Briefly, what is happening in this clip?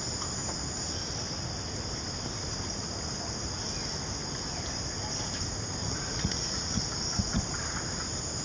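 A steady high-pitched insect chorus, broken now and then by short, hoarse grunting calls from a flock of feeding white ibis.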